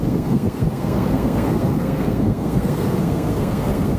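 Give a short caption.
Wind rushing over the camera microphone during a fast wingsuit flight: a loud, steady rush of air that is heaviest in the low end.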